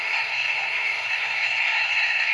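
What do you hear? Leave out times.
Steam-locomotive hiss from a Wheeltappers DCC sound decoder in a Hornby 'Princess Elizabeth' model, played through a 25x25x7mm megabass speaker in the tender while the engine stands still.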